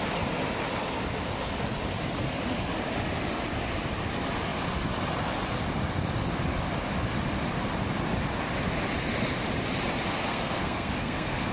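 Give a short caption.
Rough sea surf breaking and washing over rocks: a steady rush of churning water.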